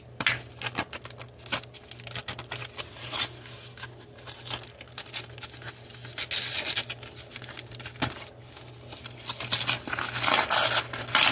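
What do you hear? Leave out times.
Pokémon card packaging being opened by hand.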